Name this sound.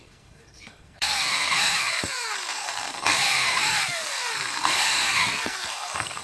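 power drill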